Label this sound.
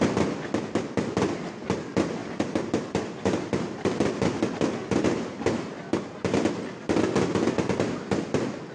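fireworks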